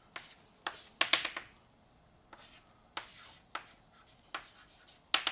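Chalk writing on a blackboard: a run of short taps and scrapes as symbols are written, the loudest cluster about a second in and another near the end.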